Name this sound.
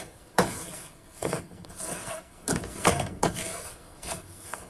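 spoon stirring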